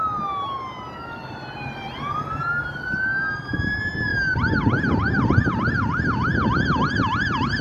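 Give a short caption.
Sirens of two Queensland Fire and Rescue fire trucks on an emergency run, several overlapping slow wails rising and falling.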